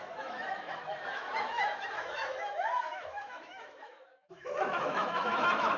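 Canned studio-audience laughter from a laugh track, many voices together. It fades away about four seconds in, then cuts back in abruptly, a little louder.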